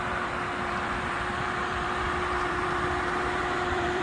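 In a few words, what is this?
electric car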